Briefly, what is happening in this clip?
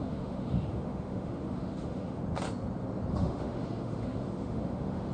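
Railway platform ambience.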